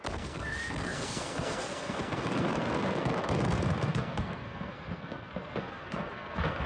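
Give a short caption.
A stash of commercial-grade fireworks exploding: a few scattered pops.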